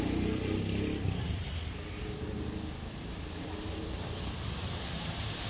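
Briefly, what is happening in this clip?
Road traffic.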